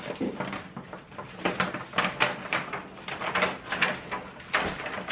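Clear plastic packaging crinkling and clicking as a box of shatterproof Christmas ornaments is worked open by hand, in irregular sharp crackles and clicks.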